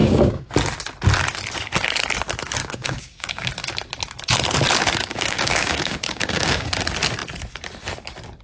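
Packing wrapping crinkling and crackling as it is handled and pulled open by hand, in quick irregular bursts with a couple of short pauses.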